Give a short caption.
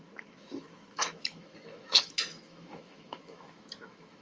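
Chewing and lip-smacking picked up close on a clip-on mic.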